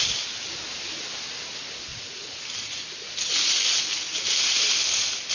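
A leaf rake scraping through dry fallen leaves and mangoes on bare ground: three strokes in the second half, each a brief rustling scrape.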